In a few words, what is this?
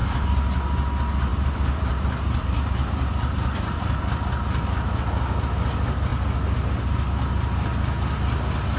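freight train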